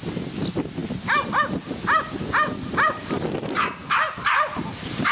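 Beagle puppies yipping in a run of about ten short, high-pitched barks, a couple a second, starting about a second in. These are play barks made while the puppies wrestle.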